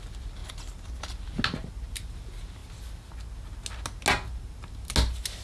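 Hands and a tool handling laptop parts at the screen's cable connector: a faint click about one and a half seconds in, then two sharper clicks about a second apart near the end, the first of them the loudest.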